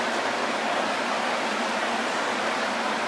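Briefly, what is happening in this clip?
Steady hubbub of a baseball stadium crowd, an even wash of noise with no single sound standing out.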